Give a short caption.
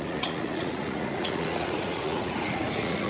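Steady roadside traffic rumble.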